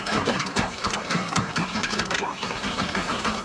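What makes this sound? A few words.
starter motor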